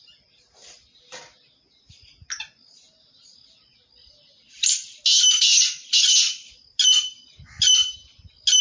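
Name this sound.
partridge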